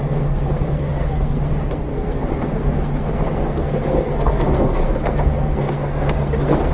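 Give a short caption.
Jeep Wrangler Rubicon's engine running steadily at low crawling speed on a rocky trail.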